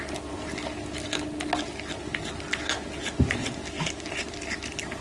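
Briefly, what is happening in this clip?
Cat chewing on a mouse it has killed: faint.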